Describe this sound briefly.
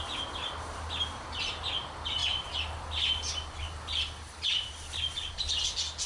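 Small birds chirping in short, repeated calls throughout, over a steady low hum.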